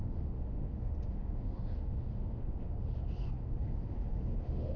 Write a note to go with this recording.
A recording made around the perimeter of an athletic field. Children can be heard at a nearby playground, and sounds from a baseball game in the opposite field carry over into the recording. Two people rode through the connecting street on all-terrain quads, causing a large spike in the recording level. My microphone placement wasn't as exact as I thought it was and most of the activity is heard from the left side, but this resulted in the unintentional effect of hearing the expansive reverb/echo present in this area in the right channel. [Tascam Dr-100mkiii w/ Primo EM-272 onmi mics]